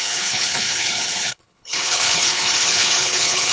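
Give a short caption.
Dremel rotary tool running steadily while held against a model train truck's pickup roller, spinning it to work in fresh oil.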